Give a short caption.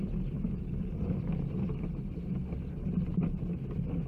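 Bat roost ambience: a steady low rumble under a faint, continuous high chatter, with a few sharp clicks standing out.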